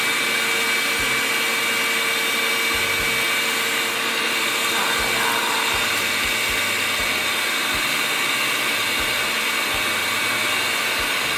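Electric stand mixer running steadily, its beaters whirring through chocolate cake batter in the bowl.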